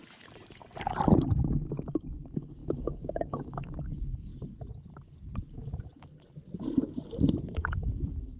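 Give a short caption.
Pool water sloshing and gurgling against a camera at the water surface, muffled and low, with irregular thumps and splashes from a swimming dog's paddling.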